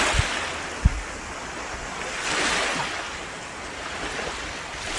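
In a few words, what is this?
ocean waves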